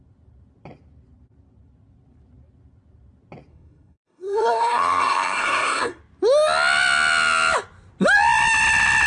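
A cat yowling: three long, loud calls starting about four seconds in, each sliding up in pitch at the start and then held.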